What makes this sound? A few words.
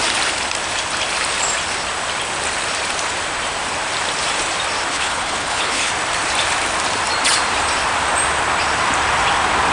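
passing vehicle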